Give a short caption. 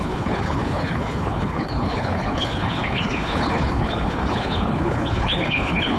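Small birds chirping in short scattered calls over a steady background hum.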